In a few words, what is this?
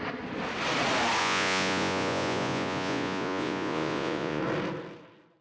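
jet aircraft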